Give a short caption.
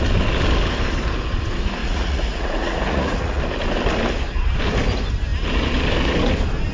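Mountain bike running down a dirt trail: wind buffeting the microphone over a steady low rumble of tyres on the ground.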